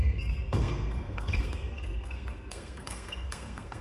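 Table tennis rally: the plastic ball clicking off the players' rackets and the table in quick alternation, a hit about every half-second.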